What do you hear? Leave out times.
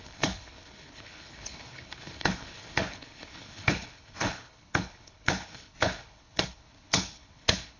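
A machete chopping into wood: a string of sharp, separate strikes.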